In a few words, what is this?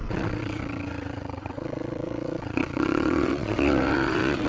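motorcycle engine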